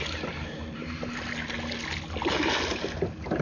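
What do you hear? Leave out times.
Hooked smallmouth bass splashing at the water's surface as it is reeled up to the boat, in bursts.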